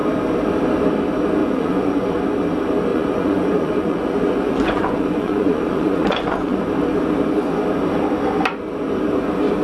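Hydraulic forging press running with a steady mechanical drone while its punch works into a block of hot tool steel, with a few sharp metallic clicks in the second half.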